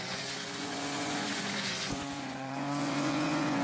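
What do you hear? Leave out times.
Kawasaki TJ 35 E two-stroke brushcutter running at high speed while cutting through tall grass and weeds. Its pitch dips and recovers over and over as the cutting head bites into thick growth.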